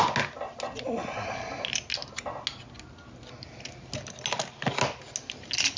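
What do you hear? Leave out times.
Spoons clicking and scraping against a bowl and a plastic egg tray as deviled-egg filling is spooned into the egg halves.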